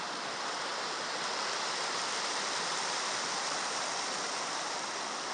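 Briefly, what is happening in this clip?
Shallow river water rushing over rocks, a loud steady rush. In the last moment a pitched tone comes in, shifting in pitch.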